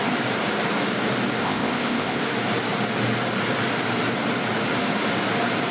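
Car wash air-dryer blowers running: a loud, steady rush of blown air.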